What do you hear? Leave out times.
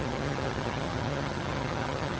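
Steady flight-deck noise of a Dornier 328Jet in flight.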